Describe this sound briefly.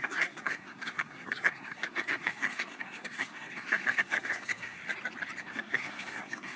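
A flock of mallard ducks quacking, many short calls overlapping in a constant chatter.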